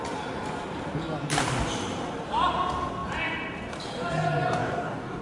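Badminton racket strikes on a shuttlecock during a rally, with one sharp, loud hit about one and a half seconds in and fainter hits around it.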